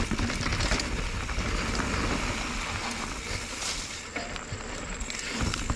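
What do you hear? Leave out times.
Mountain bike rolling fast down a gravel and dirt trail: steady tyre noise on loose stones, with rattling and sharp knocks from the bike as it goes over bumps and roots, several of them loud.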